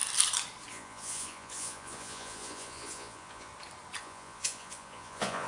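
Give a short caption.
An Itsu crispy seaweed thin bitten and chewed.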